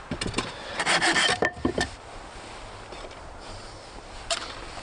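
Hand work scraping and rubbing with sharp knocks, bunched in the first two seconds, then one more sharp knock near the end.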